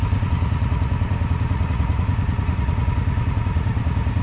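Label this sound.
motorcycle engine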